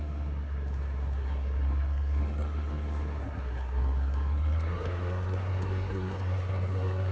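Diesel engine of a Komatsu GD675 motor grader running under load as it plows snow with its front blade, a steady low drone whose note shifts up about four to five seconds in.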